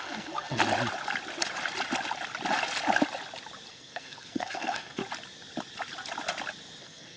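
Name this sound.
water splashing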